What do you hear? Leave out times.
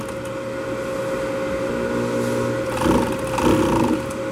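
Brother industrial overlock (serger) machine with its motor humming steadily, broken by several short runs of stitching as a rib-knit band is sewn onto a knit T-shirt.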